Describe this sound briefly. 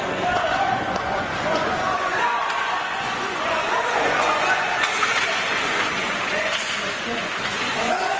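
Ice hockey game sound in a rink: skates scraping, sticks and puck clacking, and spectators' voices and shouts.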